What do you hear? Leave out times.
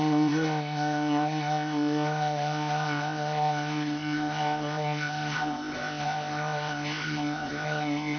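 Air-powered sander sanding filler on a plastic bumper.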